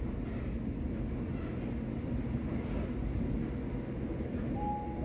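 A converted resistor-control electric multiple unit on Seoul Subway Line 1 running, heard from inside the car as a steady, loud rumble. Near the end come two brief tones, the second a little lower than the first.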